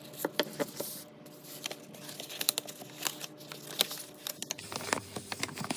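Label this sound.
foil wrapper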